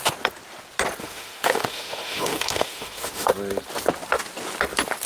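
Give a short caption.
Small hand hammer striking rock: about ten sharp knocks, irregularly spaced, hammer on stone.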